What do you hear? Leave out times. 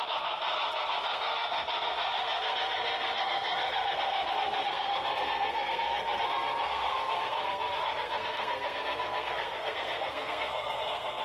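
Model ACL R-1 4-8-4 steam locomotive departing.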